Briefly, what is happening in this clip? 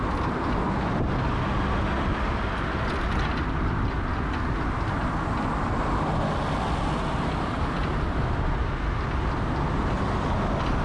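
Riding noise from a camera on a moving bicycle: steady wind and road rumble, with city car traffic.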